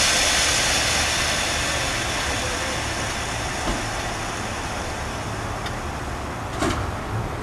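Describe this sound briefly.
A vintage interurban electric streetcar standing with a low steady hum.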